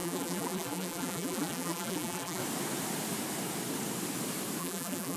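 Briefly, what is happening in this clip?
Heavy storm-driven surf breaking along a beach: a steady wash of noise with no separate wave breaks standing out.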